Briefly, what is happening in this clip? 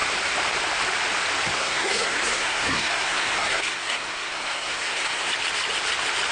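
A small creek running over a little cascade: steady rushing water.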